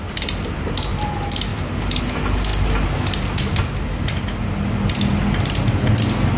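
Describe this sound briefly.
Ratchet head of a torque wrench clicking as it is swung back and forth, running down the cylinder head bolts on a Honda CRF150L engine.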